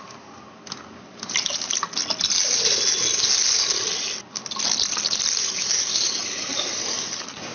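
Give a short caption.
Spiced buttermilk (masala chaas) poured from a pouch into a steel bowl of thick curd: a steady splashing stream of liquid into liquid.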